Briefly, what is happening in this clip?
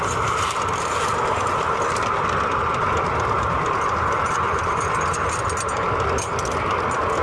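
A 5-inch gauge Bagnall-style live steam locomotive, heard close up from the footplate.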